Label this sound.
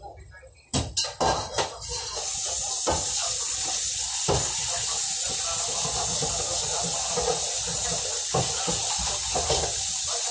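water tap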